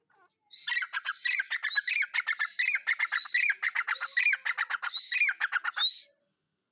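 Grey francolin calling: a loud run of rapid, sharp notes, several a second, repeating rising phrases, that starts about a second in and stops abruptly some five seconds later.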